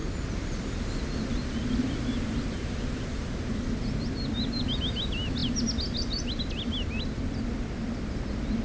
Mansbrook Wood, Woods Corner, East Sussex - Willow Warblers
Willow Warblers recorded at Mansbrook Wood near Wood's Corner, East Sussex. Tascam DR-05